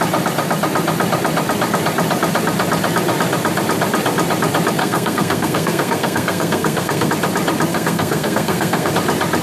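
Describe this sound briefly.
1919 Emerson-Brantingham 60 hp steam traction engine running under load, belt-driving a John Deere threshing machine that is threshing oats. The sound is a steady, fast, rhythmic beat of machinery.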